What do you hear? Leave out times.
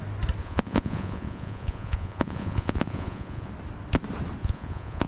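Aerial fireworks display.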